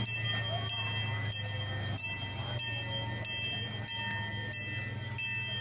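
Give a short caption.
Miniature ride-on park train passing at low speed: a steady low engine hum that slowly fades as it goes by.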